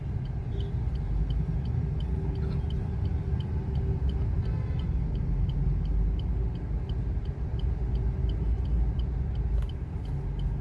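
Low rumble of road and engine noise inside the cabin of a Maruti Ignis moving slowly through city traffic. A regular light ticking, about three times a second, runs through it.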